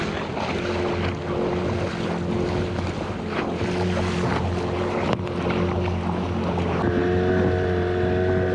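Small outboard motor running steadily at speed while the boat's hull slaps through choppy water, with splashing spray and wind on the microphone. About six and a half seconds in, the engine's steady hum comes through louder and clearer.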